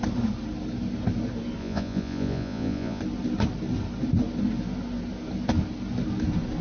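Cardboard carton being opened with scissors: snips through the packing tape and the flaps being pulled back, a scatter of short clicks and rustles with one sharp snap about three and a half seconds in. A faint steady hum runs underneath.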